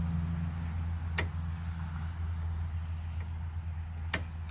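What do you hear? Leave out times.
Scattered sharp clicks from hands and a small tool working the quick-connect fitting and keeper clip on a transmission cooler line, over a low steady drone that slowly fades.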